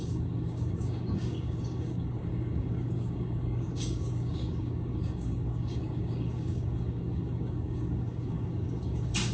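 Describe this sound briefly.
Steady low machine hum, with scattered light clicks and taps from work at a kitchen counter.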